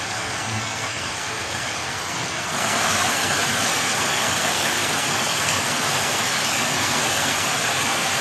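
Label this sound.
noise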